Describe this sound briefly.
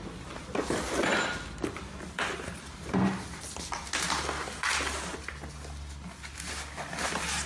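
Cardboard parts box being handled, set down on a hard floor and opened, with plastic wrapping rustling.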